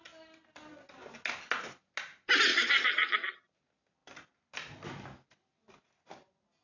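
Clear plastic packaging being handled and a plastic bag pulled open: scattered crinkles and small knocks, with a quick run of rapid ticks lasting about a second, about two and a half seconds in, as the bag opens.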